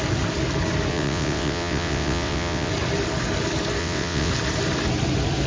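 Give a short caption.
Fish deep-frying in a large karahi of hot oil: a steady sizzling and bubbling over a low rumble from the gas burner beneath.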